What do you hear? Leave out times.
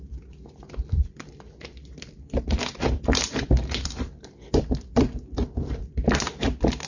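Thick, fluffy slime being squeezed, stretched and poked by hand, giving bursts of crackling, crinkly clicks with quieter pauses between them.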